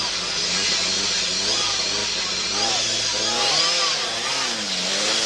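Lancia Delta S4's supercharged and turbocharged four-cylinder engine revving in repeated rises and falls at the stage start. From about four and a half seconds in it gives one long rising pull as the car sets off.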